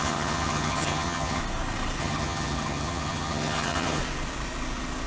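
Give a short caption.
Car engine idling with passing road traffic, heard from inside a car's cabin in slow traffic.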